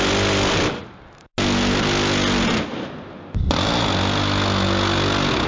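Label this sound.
rotary cannon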